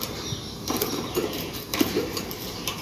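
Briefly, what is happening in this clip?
Budgerigar flapping its wings and clambering on the wire bars of its cage.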